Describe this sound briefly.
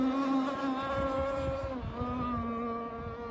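Twin RCMK 26cc two-stroke engines of a 52cc radio-controlled powerboat running at high revs with a steady high buzz.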